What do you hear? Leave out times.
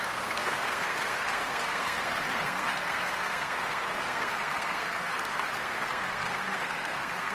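Concert-hall audience applauding.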